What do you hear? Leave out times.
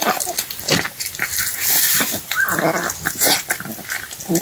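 Cat eating wet canned food from a steel bowl: a rapid, irregular run of wet smacking and chewing clicks as it laps and bites, with a few short pitched sounds in between.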